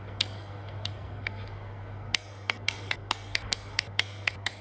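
Hand ratchet wrench clicking: a few single clicks, then from a little past the middle an even run of about four clicks a second, as bolts on the engine block are tightened in sequence. A steady low hum runs underneath.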